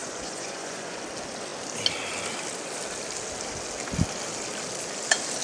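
Raw lobster pieces searing in hot oil in a sauté pan: a steady sizzle, with a couple of light clicks and a dull knock about three and a half seconds in.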